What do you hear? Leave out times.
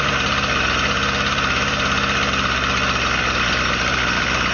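Makita EK8100 two-stroke demolition saw, freshly rebuilt with a new piston and ring, running steadily at a fast idle. The idle speed is set too high.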